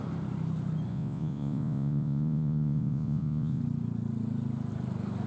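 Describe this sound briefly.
Road traffic on a wet road.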